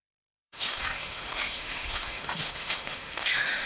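After about a second of dead silence, faint outdoor background with a few scattered light knocks and clicks, the loudest about a second in.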